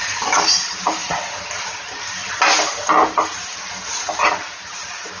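A metal fork tossing spaghetti and shredded vegetables in an aluminium wok, scraping and clinking against the pan over a faint sizzle. There are a few sharp clinks, the loudest a little under halfway through.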